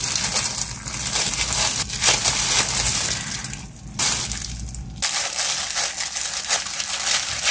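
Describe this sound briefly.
Disposable plastic gloves crinkling and rustling while hands press and roll wet aged-kimchi leaves around rice, coming in bursts with short pauses.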